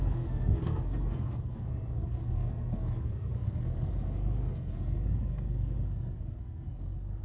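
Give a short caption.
Vintage flat-fender Jeep engine running.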